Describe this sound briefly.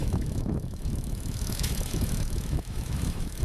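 Bicycle riding along a city street, heard from a camera carried on the bike: a steady low rumbling noise of tyres on the road and wind on the microphone, with a few short knocks and rattles.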